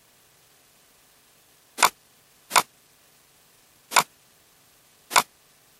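Four short, sharp computer mouse clicks, irregularly spaced, against near silence.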